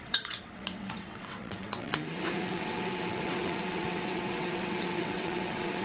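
Metal spoon clicking and scraping against a steel plate while spreading a soft jam and cream-cheese topping over a pizza base. A steady machine hum starts about two seconds in and stops sharply near the end, louder than the spoon.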